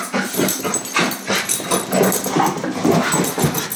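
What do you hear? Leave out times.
Two dogs play-fighting, making a rapid, irregular string of short vocal noises and yips mixed with scuffling.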